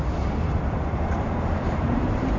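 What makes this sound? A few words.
plastic valve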